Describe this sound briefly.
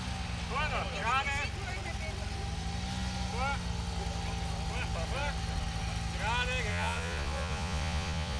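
Small engine of a children's mini quad running at low revs as it creeps along, its pitch rising and falling gently with the throttle.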